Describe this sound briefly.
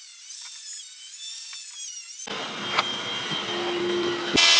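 Power saw cutting lumber in several separate runs, one of them with a steady whine.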